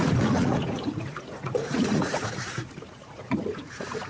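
Water lapping and trickling against the hull of a small drifting boat, with a few light knocks.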